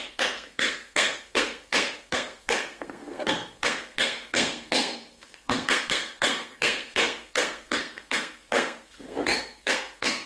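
Tap shoes striking a wooden floor in a repeated tap-dance step sequence: sharp taps about four a second, in two phrases with a brief pause about five and a half seconds in. The taps stop about a second before the end.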